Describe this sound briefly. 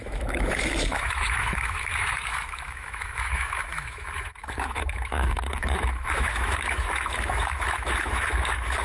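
Water rushing and splashing over a surfboard, picked up by a board-mounted action camera, with a heavy rumble of wind buffeting its microphone.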